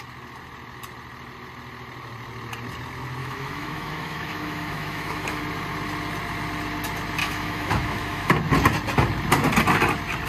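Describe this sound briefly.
Lodal EVO split-body garbage truck running, its engine note shifting as it moves and works, broken by four short loud bursts of noise.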